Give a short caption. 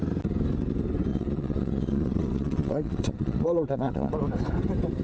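Motorcycle engine running close to the microphone as the bike rides slowly along, a steady low beat of rapid firing pulses.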